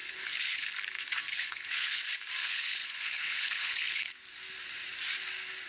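Harsh crackling, rustling noise played back through a small device speaker, thin and without any low end, pulsing in loudness and easing off a little about four seconds in.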